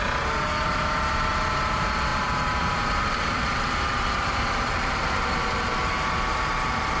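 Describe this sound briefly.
Kia e-Niro electric drive unit (motor and reduction gearbox) whining while driving.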